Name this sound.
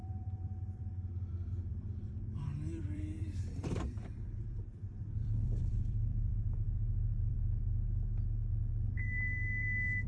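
car interior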